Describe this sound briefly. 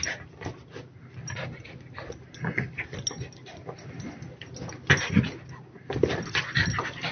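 A husky puppy and an adult dog play-fighting: scuffling of paws and bodies with short, irregular dog noises.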